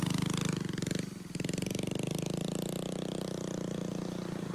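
DTV Shredder tracked stand-up vehicle's small engine running under way, a rapid, even pulsing drone that dips briefly about a second in and then runs steadily.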